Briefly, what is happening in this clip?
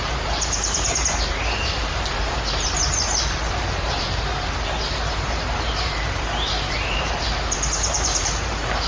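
Songbirds over a steady rush of water.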